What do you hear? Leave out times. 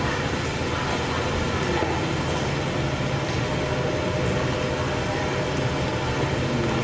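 Loud, steady din of factory machinery with a constant low hum underneath, unchanging throughout.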